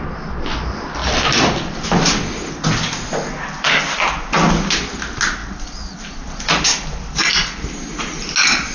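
Footsteps crunching on rubble and broken plaster on a concrete floor, irregular steps roughly one a second, the loudest near the end.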